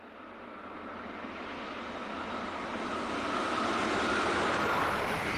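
Electric passenger train, a red DB Class 101 locomotive hauling Swiss SBB coaches, approaching and passing at speed: a rush of wheels on rail that grows steadily louder over about four seconds and stays loud as the coaches go by, with a faint high whine on top.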